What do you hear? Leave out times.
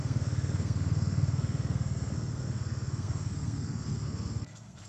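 Outdoor background sound.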